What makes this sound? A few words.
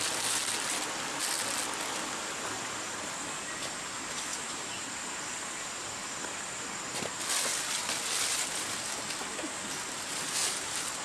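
plastic bag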